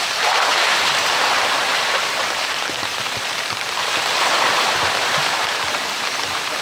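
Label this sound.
rain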